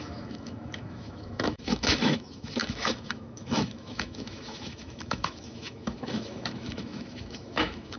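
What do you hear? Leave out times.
An old 18 V Hitachi battery pack being handled as its rusty cell pack is lifted out of the plastic case: irregular clicks, scrapes and knocks of plastic and metal.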